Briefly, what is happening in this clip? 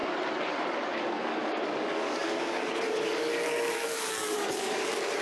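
Late model stock cars' V8 engines at racing speed on a paved oval.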